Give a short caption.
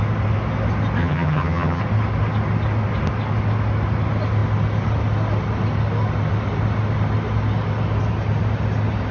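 Steady cabin noise of an airliner in flight: a constant drone of engines and rushing air with a strong low hum underneath.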